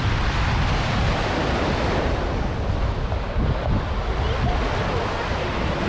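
Small surf waves washing up on a sandy beach, a steady rush of water, with wind rumbling on the microphone.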